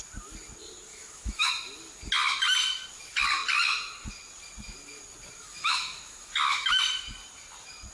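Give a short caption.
Sri Lankan junglefowl crowing.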